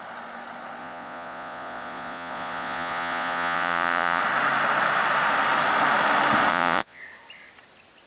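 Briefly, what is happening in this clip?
A pickup truck approaches and drives past.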